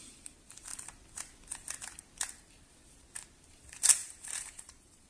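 A plastic 3x3 speed cube's layers being turned by hand: a string of quick clicks and clacks, the sharpest one about four seconds in.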